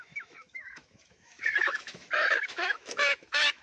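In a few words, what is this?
chicken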